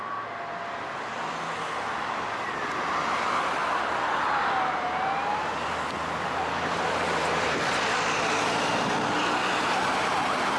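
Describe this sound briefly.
Siren of an unmarked BMW 330d police car on an emergency run, coming closer through busy road traffic.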